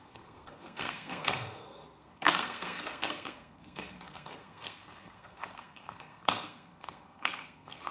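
Plastic opening tools scraping and clicking in the seam of an iPod Classic's case as it is pried open, with a handful of sharp clicks, the loudest about two and six seconds in.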